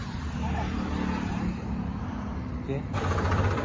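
Sonalika DI-35 tractor's diesel engine idling with a low, steady rumble beside a road, with a motorbike passing. About three seconds in, the sound cuts abruptly to the engine heard louder and closer.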